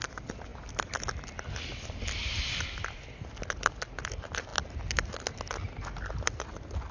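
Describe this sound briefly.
Sulphur-crested cockatoos husking and crunching seeds. Their beaks give irregular sharp cracks and clicks, with rustling in the seed trays.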